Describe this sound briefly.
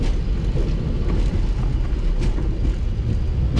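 Boeing 737-800 cockpit noise during the landing rollout: a steady rumble of the wheels on the runway and the engines as the airliner slows through about 60 knots, with a few light knocks.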